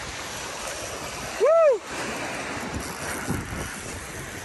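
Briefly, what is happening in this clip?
Wind buffeting the microphone over breaking surf.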